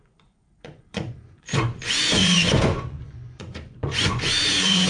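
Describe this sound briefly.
Cordless drill driving bolts tight in short stop-start runs.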